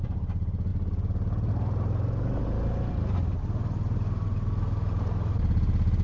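ATV engine idling close by, a steady low chug that grows louder and steadier about five seconds in as the throttle picks up.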